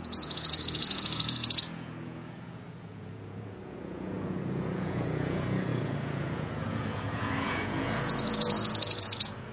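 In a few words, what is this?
scarlet minivet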